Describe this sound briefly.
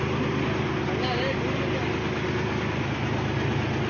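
Mahindra tractor's diesel engine running.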